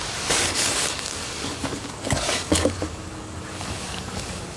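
Handling noise: light rustling with a few sharp clicks, the loudest a little over two seconds in.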